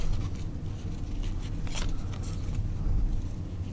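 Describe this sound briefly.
Stiff cardboard baseball cards being slid and flicked one past another in the hands, in short, irregular swishes and clicks.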